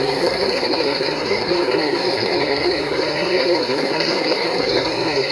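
Janome Memory Craft 6000 sewing machine running steadily, stitching a built-in decorative pattern.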